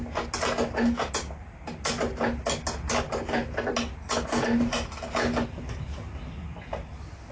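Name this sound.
ratchet wrench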